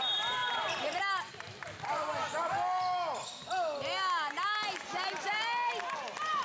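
Basketball sneakers squeaking again and again on a hardwood gym floor, short rising-and-falling squeals bunched through the middle, with a basketball bouncing and thudding on the floor.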